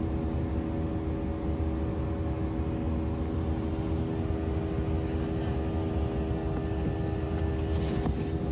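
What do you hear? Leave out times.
Airbus A319 passenger cabin during the climb after takeoff: the jet engines and airflow make a loud, steady low rumble with several constant hums.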